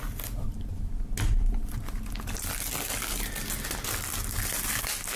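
Plastic shrink-wrap film being slit and peeled off a CD jewel case: a sharp tear about a second in, then a busy run of crinkling and crackling as the film comes away.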